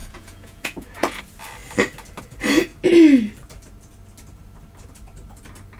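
A few light clicks and knocks, then two short wordless vocal sounds about two and a half seconds in, each falling in pitch; quiet room tone after that.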